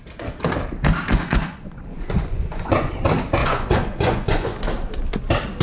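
Paintball gunfire: sharp pops at uneven spacing, about two or three a second, loudest about a second in.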